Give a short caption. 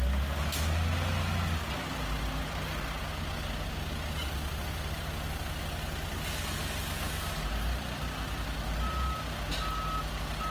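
Wheel loader's diesel engine running and revving in repeated surges as it lifts and carries a wrecked car.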